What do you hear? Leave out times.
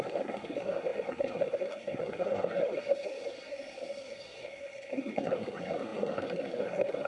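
Scuba diving heard underwater: regulator breathing and bubbling exhaled air.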